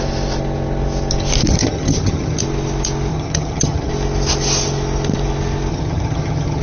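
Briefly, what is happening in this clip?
Plastic action figures and clear plastic tube stands being handled and set on a tabletop.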